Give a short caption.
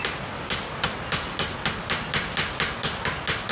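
A run of about twenty sharp clicks or knocks, growing louder and a little quicker.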